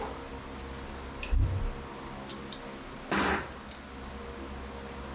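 Small metal clicks and clinks of a flathead screwdriver prying at a tight C-clip on a hydraulic handbrake's pivot. There is a dull knock about a second in and a louder, sharper clack about three seconds in.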